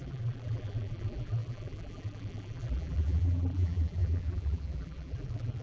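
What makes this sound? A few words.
car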